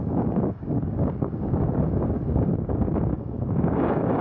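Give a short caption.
Wind buffeting the microphone in gusts.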